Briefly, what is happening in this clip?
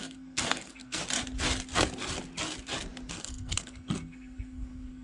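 Washed sapphire gravel being pushed and spread by hand across a metal sorting sheet.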